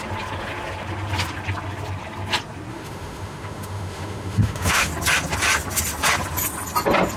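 Water boiling in a pot, a steady bubbling hiss, with a few short splashes as nests of egg fettuccine go in. About four and a half seconds in comes a run of short, louder sounds lasting a couple of seconds.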